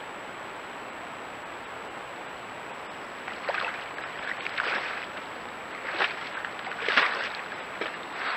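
Black bear splashing in a small pond as it wades to the bank and hauls out: a steady hiss at first, then irregular bursts of sloshing water from about three and a half seconds in, the loudest a little past the middle.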